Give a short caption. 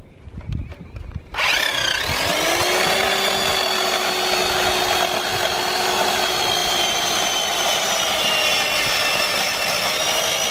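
Small corded electric chainsaw running and cutting through a log, a steady high whine.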